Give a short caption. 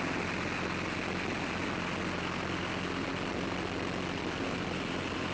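Van's RV-6A with a turbocharged Subaru engine running steadily, its propeller drone heard under heavy, even wind rush on a wing-mounted camera.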